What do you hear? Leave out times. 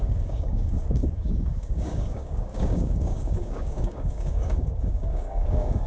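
Gusty low rumble of wind on the microphone, over the scrubbing of a water-fed pole brush on a uPVC window frame and sill.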